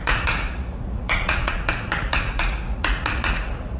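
Chalk writing on a blackboard: a quick, irregular run of short taps and scratches as the symbols are written, over a steady low room hum.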